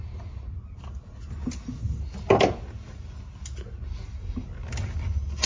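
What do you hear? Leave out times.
Self-adhesive tape being pulled off its roll and pressed down by hand onto a metal floor panel: scattered small clicks and rubbing, with a few louder short rasps.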